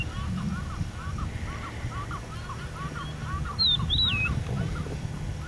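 Birds calling: two loud whistled calls that swoop up and down, one at the very start and one about three and a half seconds in, over a steady stream of quieter, rapidly repeated calls from more birds, with a low rumble underneath.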